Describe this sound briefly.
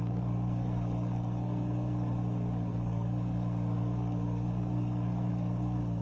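Lamborghini Huracán's V10 engine cold-starting.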